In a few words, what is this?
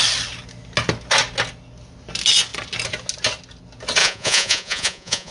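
power screwdriver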